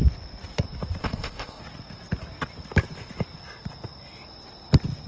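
Running footsteps and ball touches on artificial turf during a one-on-one soccer duel: a string of quick taps and scuffs, with one sharp thump of the ball about five seconds in.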